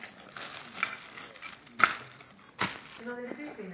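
Rustling and handling noises with a few sharp knocks, the loudest about two seconds in, from a toy baby doll and its plastic and cloth things being handled; a short burst of voice near the end.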